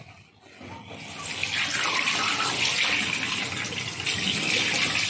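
Kitchen tap turned on, water starting about half a second in and then running steadily, splashing onto frozen fish steaks in a plastic tub in a stainless steel sink.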